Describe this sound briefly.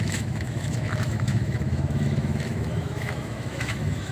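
Motorcycle engines running, a low rumble whose pitch rises and falls, with crunching footsteps on gravel.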